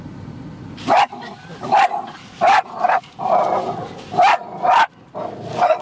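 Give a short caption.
A dog barking inside a car.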